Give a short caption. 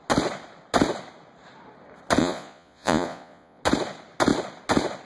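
Rapid semi-automatic fire from an AK-47-type rifle.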